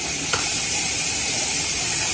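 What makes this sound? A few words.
faucet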